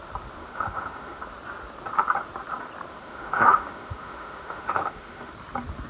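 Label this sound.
water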